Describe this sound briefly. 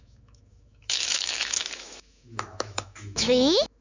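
Hands handling a plastic toy case and modeling clay.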